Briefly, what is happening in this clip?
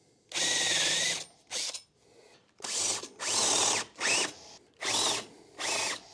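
Cordless drill boring 7/16-inch holes into hardwood stair treads in many short trigger bursts, the motor whining up with each pull.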